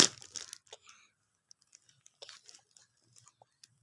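Packaging crinkling as a parcel of clothes is unpacked: one loud rustle at the start, then faint scattered rustles and clicks.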